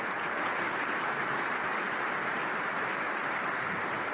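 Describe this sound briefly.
Large audience of parliamentarians applauding steadily, a dense, even clapping that holds at one level throughout.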